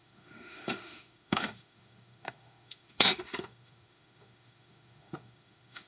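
Handling noise of a delidded CPU turned over in the fingers: several scattered light clicks and taps, the strongest a little past two and a half seconds in.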